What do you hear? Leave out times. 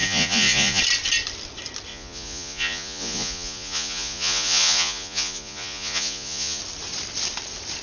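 Folding bow saw cutting through a dry, fallen tree limb.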